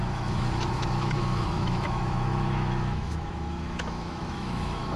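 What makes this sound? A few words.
engine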